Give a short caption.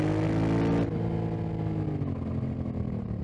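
Honda Africa Twin 1100's parallel-twin engine on the move.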